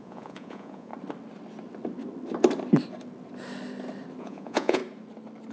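Hands handling a small cardboard product box: scattered sharp clicks and taps of fingers on the card, with a short rustle about three seconds in as the clear seal sticker is peeled, and more clicks as the box is pulled from its sleeve.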